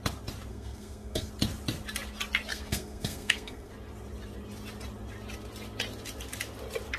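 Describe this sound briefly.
Gloved hands handling a plastic plant pot and a soil root ball during repotting: scattered short taps, crackles and soil rustling.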